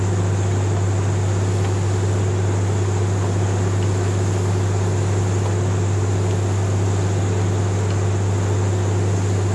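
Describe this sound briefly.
Truck-mounted borewell drilling rig running steadily while drilling: a constant low engine-and-compressor drone with a steady high whine, over the hiss and splatter of mud and water being blasted out of the bore.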